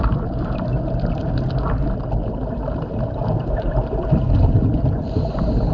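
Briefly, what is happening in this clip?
Underwater sound of a scuba diver breathing through a regulator.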